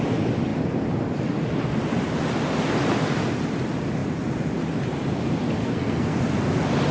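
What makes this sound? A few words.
ocean waves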